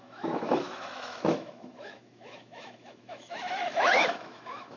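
Brushless motor of a Traxxas Slash 4x4 radio-controlled truck whining in short bursts of throttle, with a sharp knock a little under one and a half seconds in. The loudest burst comes about three and a half seconds in, with a rising whine.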